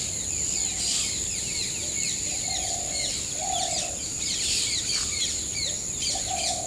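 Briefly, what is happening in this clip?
Outdoor birdsong ambience: many small birds chirping.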